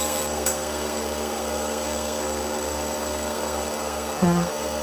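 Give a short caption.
CO2 fractional laser machine humming steadily, with short high beeps, each with a click, as the handpiece fires its pulses.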